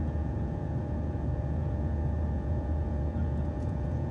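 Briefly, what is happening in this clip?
Steady cabin drone of a Boeing 737-800 with its CFM56 jet engines running: a loud, even low rumble with a few steady engine tones and airflow hiss.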